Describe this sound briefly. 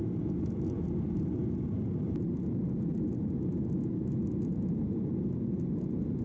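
Cabin noise of a jet airliner in flight, heard at a window seat: a steady, loud low rumble that starts and stops abruptly.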